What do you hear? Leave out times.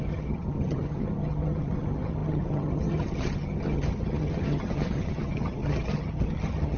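Steady engine and road rumble of a car driving, heard inside the cabin, with a few light clicks or rattles.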